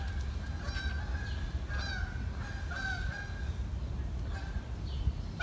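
Short pitched animal calls, repeated about once a second, with a louder call near the end.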